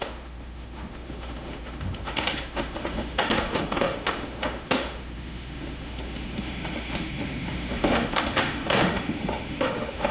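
Irregular small clicks and taps of screws, nuts and a metal back plate against a Tour-Pak shell as finger-tight screws are backed out and the plate is taken off, coming in two clusters.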